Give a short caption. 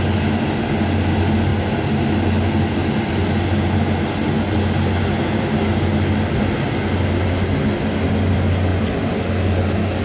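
A Mugunghwa-ho passenger train standing at a station platform gives a steady low hum that swells and fades evenly.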